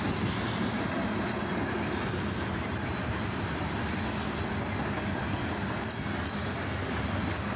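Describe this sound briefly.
Loaded coal hopper cars rolling past close by: a steady rumble and clatter of steel wheels on rail, with a few faint clicks.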